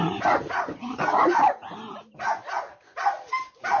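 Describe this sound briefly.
A puppy barking and yipping over and over in short quick runs.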